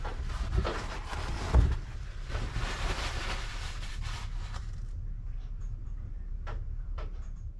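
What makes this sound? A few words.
knocks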